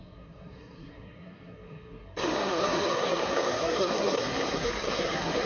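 Hand-held hair dryer blowing steadily, starting suddenly about two seconds in after quiet room tone.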